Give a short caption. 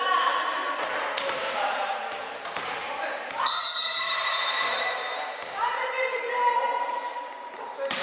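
Indoor volleyball being played: the ball is struck several times with sharp slaps, amid shouting voices of players and spectators.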